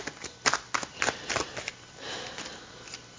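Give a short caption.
A tarot deck being shuffled by hand.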